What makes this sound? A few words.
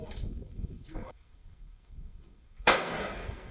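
rifle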